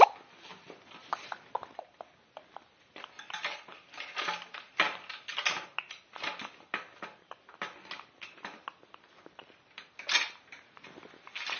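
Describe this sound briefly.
Hard metal objects clinking and knocking at irregular intervals.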